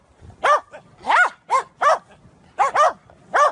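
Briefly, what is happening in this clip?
A dog barking repeatedly, about fourteen short, sharp barks at an uneven pace, some in quick pairs.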